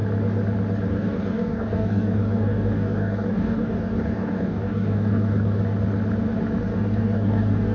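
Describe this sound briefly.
A small bunker tanker's diesel engine running steadily underway.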